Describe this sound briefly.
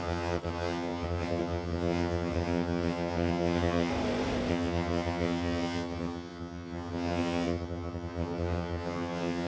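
Super Late Model dirt car's V8 engine heard from inside the car, running hard with its pitch rising and falling as the throttle opens and closes.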